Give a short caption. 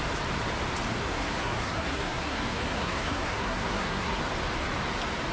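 Light rain dripping on concrete close by, over the steady hiss and rumble of busy traffic on wet roads below.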